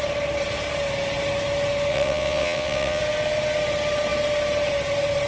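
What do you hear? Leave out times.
Diesel engine of a Herzog rail-delivery train running steadily, with a steady high whine over a low rumble.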